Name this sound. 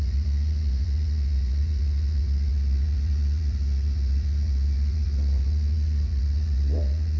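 machine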